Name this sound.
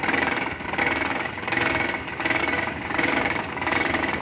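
vibratory pile hammer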